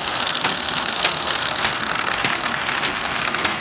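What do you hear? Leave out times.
Automatic square-bottom paper bag making machines running.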